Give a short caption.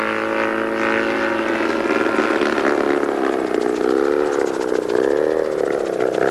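Wallis autogyro's engine and pusher propeller running.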